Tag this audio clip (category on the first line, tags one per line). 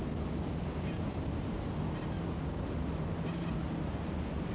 Soundscapes > Nature
recording
Puchuncavi
cave
sea
Chile
south
Valparaiso
america
field